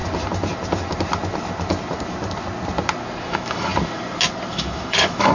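Small screwdriver driving a screw into a plastic calculator back case: a run of light clicks and scrapes, with a few sharper plastic clicks about four and a half seconds in as the case and screw are handled.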